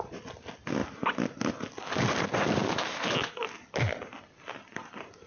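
Rustling and crinkling noises with scattered crackles, densest for about a second and a half from around one and a half seconds in.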